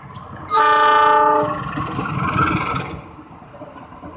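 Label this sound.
train horn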